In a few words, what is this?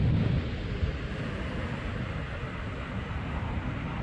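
wind and surf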